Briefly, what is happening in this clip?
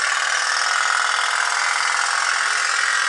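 Tin pop-pop (putt-putt) steam boat running, its candle-heated boiler pulsing steadily.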